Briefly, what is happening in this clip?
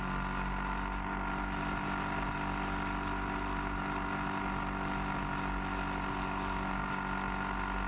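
Motorcycle engine running at road speed, heard from on board with wind noise.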